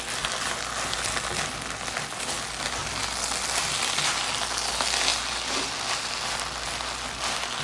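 Chicken fried rice sizzling in a nonstick pan as it is stirred and chopped with a spatula: a steady frying hiss with many small crackles and scrapes.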